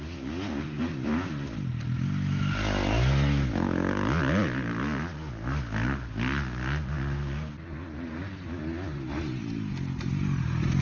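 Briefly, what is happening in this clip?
Dirt bike engine revving up and down again and again as it is ridden through turns on a trail.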